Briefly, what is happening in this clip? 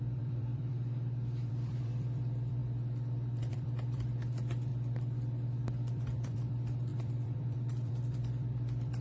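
A steady low hum that does not change, with faint scattered clicks over it.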